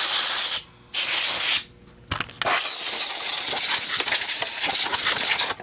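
Compressed air hissing from a blow gun in three blasts, a one-second blast, a short one, then a long one of about three seconds, blowing through a Miele canister vacuum's lid to clear out water.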